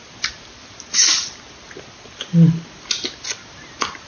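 Mouth clicks and lip smacks of a person chewing and picking at cooked turkey neck meat, a handful of sharp separate smacks, the loudest about a second in. A short low hum from the eater about two and a half seconds in.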